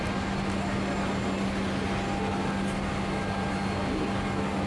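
Steady hum and hiss of a Boeing 777-300ER's cabin air-conditioning, with a constant low tone underneath.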